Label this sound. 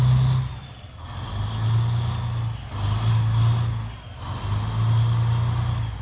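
tank engine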